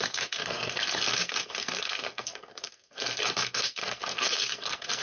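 Foil-lined snack bag crinkling and rustling as it is opened and handled, a dense run of crackles with a short break about two and a half seconds in.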